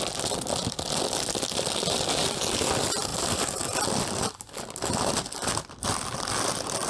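Clear plastic bags crinkling as a packet of small bagged diamond painting drills is handled, with brief pauses about four and five and a half seconds in.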